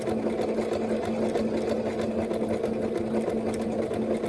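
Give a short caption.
Singer Starlet 6680 sewing machine running steadily at an even speed, sewing an overcast stitch along a fabric edge: a continuous motor hum with a fast ticking of the needle.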